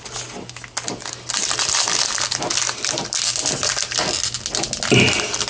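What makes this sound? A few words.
foil wrapper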